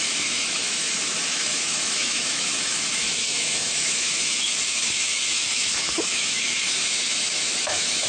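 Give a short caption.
Onion and garlic sizzling steadily in hot butter and oil in a nonstick frying pan, with a utensil clicking and scraping against the pan as it is stirred.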